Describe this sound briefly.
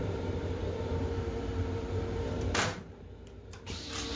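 Plastic toilet lid and seat in an LIRR M7 railcar restroom being lifted and knocking shut or against the wall, several sharp clacks, over the railcar's steady hum and rumble.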